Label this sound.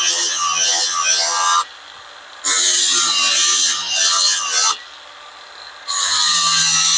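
flap disc sander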